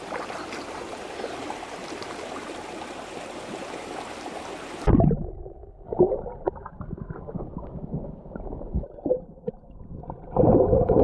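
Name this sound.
water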